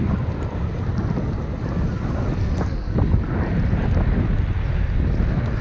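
Wind rushing over a moving action camera's microphone, a steady low rumble, with the hiss of sliding over packed snow as the rider glides down a groomed slope.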